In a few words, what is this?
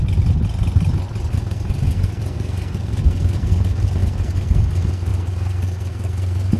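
car engine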